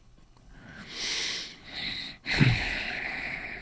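A man sighing heavily in dismay as his trade goes against him: two long breathy exhalations, one about a second in and a longer one a second later, the second beginning with a brief low voiced sound.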